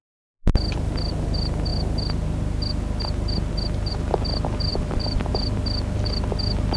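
A cricket chirping in a quick, even rhythm, about three chirps a second, over a steady hiss. It cuts in suddenly just under half a second in, after silence.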